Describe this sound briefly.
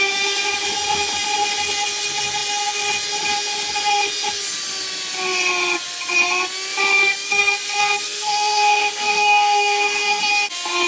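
Foredom flex-shaft rotary tool spinning a burr against catalpa wood: a steady high whine with grinding of the burr on the wood.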